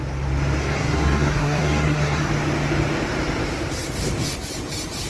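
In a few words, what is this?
engine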